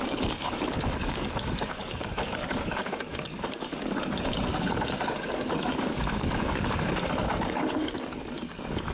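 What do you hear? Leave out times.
Transition Sentinel full-suspension mountain bike riding down a forest dirt trail: tyres rolling and scrabbling over dirt, roots and stones, with the bike rattling and clattering over bumps, and wind rushing on the camera microphone.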